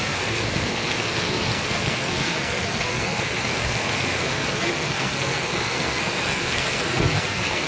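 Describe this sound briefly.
Muddy floodwater pouring over a stone culvert wall in a steady rushing noise.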